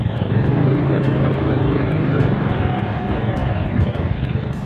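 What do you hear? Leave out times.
Motorcycle engine running steadily while riding, a continuous low hum with road and wind noise over it.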